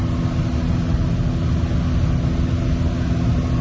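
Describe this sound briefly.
Piper PA-28-160 Cherokee's four-cylinder Lycoming O-320 engine and propeller droning steadily at cruise, heard from inside the cabin.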